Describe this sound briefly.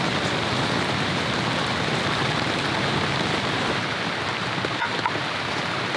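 Heavy rain falling steadily on a camping tarp and shelter: an even hiss.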